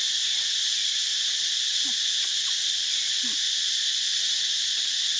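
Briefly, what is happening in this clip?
Steady chorus of insects: an unbroken high-pitched buzz that never lets up, with a few faint short low sounds now and then.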